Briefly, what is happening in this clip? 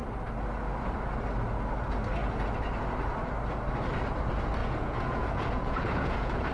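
Solaris Urbino 18 articulated city bus driving, a steady engine and road rumble.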